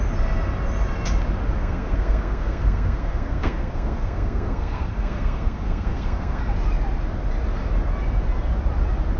Via Pasquale Besenghi, Trieste - remoteness, yard, kids, swing
Trieste, Italy, 7 August 2013